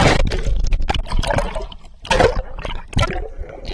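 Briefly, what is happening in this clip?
Seawater sloshing and gurgling against a swimmer's action camera as it dips above and below the surface, with muffled underwater rushes of bubbles.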